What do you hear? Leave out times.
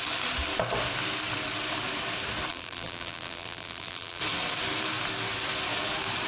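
Minced-meat kebabs sizzling steadily as they fry in a little oil or ghee in a hot non-stick frying pan.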